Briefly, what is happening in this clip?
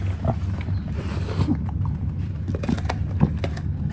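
English bulldog chewing and crunching apple, with irregular crunches and smacks of its jaws, over a steady low hum.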